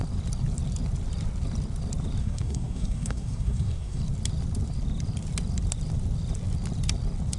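Wood fire burning with a steady low rumble and frequent sharp, irregular crackles and pops.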